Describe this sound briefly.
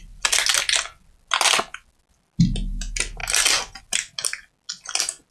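Foil wrappers of 2018-19 Donruss Soccer card packs crinkling and tearing as packs are pulled out and ripped open, in quick irregular crackles.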